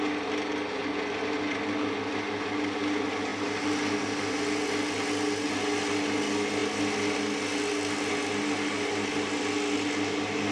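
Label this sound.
wood lathe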